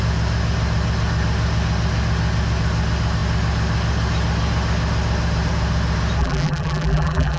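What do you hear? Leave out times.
Diesel freight locomotives running as they roll slowly past, a steady low engine drone.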